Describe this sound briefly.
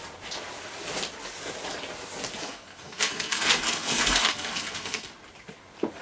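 Crinkling and rustling of sheets being crumpled and bundled up by hand off the floor.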